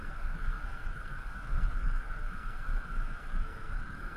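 Wind buffeting a body-worn camera's microphone high on a building face: an uneven low rumble with a steady hiss above it.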